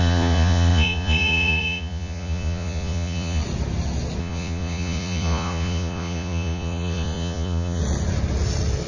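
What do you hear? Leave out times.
Cat 301.6 mini excavator's diesel engine running steadily while the machine works.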